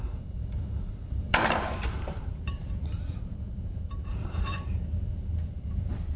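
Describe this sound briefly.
Small metal clinks and taps of a steel tool against a side-by-side shotgun's barrels and extractor as the extractor's stop pin is worked out.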